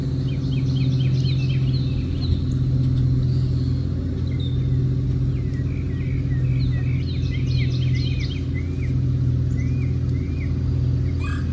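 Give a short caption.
Songbirds singing repeated chirping phrases over a steady low mechanical hum, which is the loudest sound throughout.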